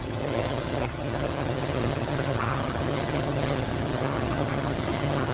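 Steady hum of an aquarium water pump with the rush of circulating water, picked up close to the tank.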